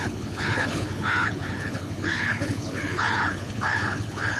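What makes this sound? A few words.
bird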